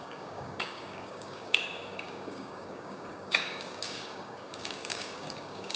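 Close-miked eating sounds: sharp wet clicks and smacks of chewing, a few spaced ones at first and then a quick cluster near the end, along with fresh coriander sprigs being bunched and crushed in the hands.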